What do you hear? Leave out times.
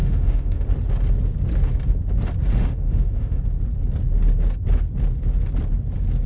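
Steady low rumble of a car driving on a snow-covered road, heard from inside the cabin, with frequent small crackles throughout.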